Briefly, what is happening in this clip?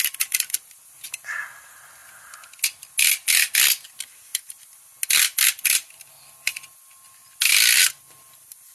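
A utility knife with a long metal blade handled close up.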